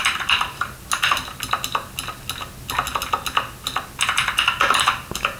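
Computer keyboard typing: quiet, irregular keystrokes in short runs with brief pauses, as lines of code are edited.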